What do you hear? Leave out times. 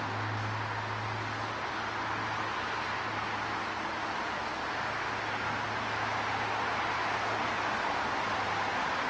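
Steady road traffic noise.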